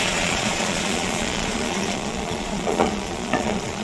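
Macaroni sizzling in a hot frying pan after a splash of hot water, a steady hiss that slowly fades. A wooden spatula stirs the pasta and knocks against the pan twice near the end.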